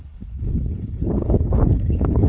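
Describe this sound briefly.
A bird giving rapid, harsh squawking calls in quick runs.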